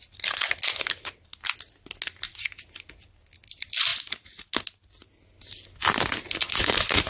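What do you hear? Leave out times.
Foil wrapper of a Pokémon trading-card booster pack being torn open by hand, crinkling and ripping in several bursts.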